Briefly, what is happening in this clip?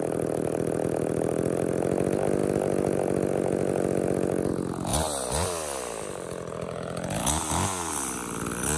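Homelite Super 2 two-stroke chainsaw running.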